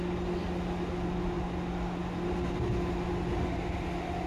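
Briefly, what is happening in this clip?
Seibu 2000 series electric train heard from inside the car: motor and gear whine with rail rumble, the whine falling steadily in pitch as the train slows.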